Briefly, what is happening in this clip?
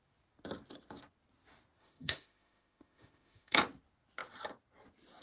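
Double-sided sewing tape being handled and stuck onto fabric: a few faint, short scratchy sounds and clicks.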